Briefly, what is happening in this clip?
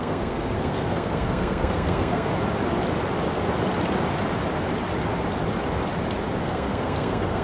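Heavy rain falling steadily, a dense, even downpour.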